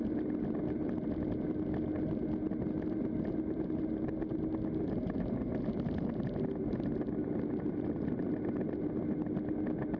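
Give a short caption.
Zero FX electric motorcycle on the move: a steady rushing noise with the electric drive's whine over it. The whine holds one pitch for most of the ride.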